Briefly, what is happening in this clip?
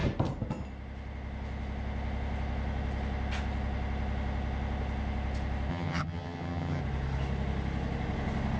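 Yanmar mini-excavator's diesel engine idling steadily.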